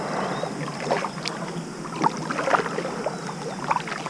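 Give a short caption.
Kayak paddling on calm water: irregular paddle splashes and drips, with a few small clicks.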